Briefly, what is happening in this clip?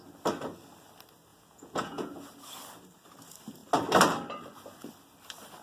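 Steel snow-plow quick hitch scraping over concrete and clunking against a garden tractor's front frame as it is set in place. A handful of separate knocks and scrapes.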